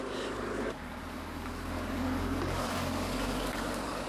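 Road traffic heard from a slow-moving scooter: a low, steady vehicle rumble that swells about two to three seconds in, with a few light ticks.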